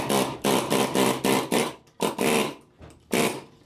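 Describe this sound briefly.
Pneumatic air chisel hammering against a steel electric-motor stator, cutting out the copper windings. It runs in short bursts of air.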